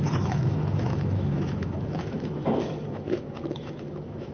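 Someone biting and chewing crunchy jaggery-coated makhana chikki balls: irregular crisp crunches over a low steady hum, cutting off abruptly near the end.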